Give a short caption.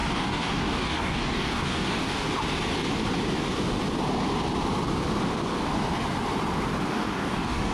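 Ocean surf breaking on the shore, a steady rushing wash, with wind buffeting the microphone.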